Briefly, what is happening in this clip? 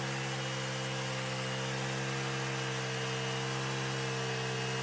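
Wood-Mizer LX150 portable bandsaw mill's engine running at idle.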